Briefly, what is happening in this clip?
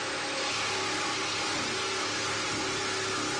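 Handheld jigsaw cutting down the edge of a plywood wall board to trim off an angle.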